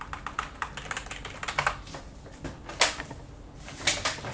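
Typing on a computer keyboard: a quick run of light key clicks, with a few harder keystrokes in the last two seconds.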